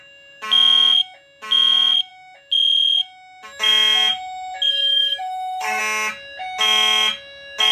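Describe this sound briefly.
Several fire alarm notification appliances sounding together in overlapping pulsed patterns: a Simplex mechanical horn on code 3 (temporal) and an EST Genesis horn, among others, with the system in alarm from a key-switch test activation.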